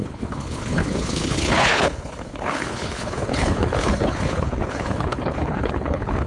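Motor vehicle driving along a road, with engine and road noise and wind buffeting the microphone; a stronger gust of wind about one and a half seconds in.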